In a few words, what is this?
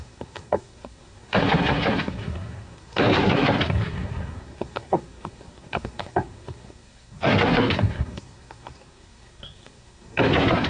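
machine gun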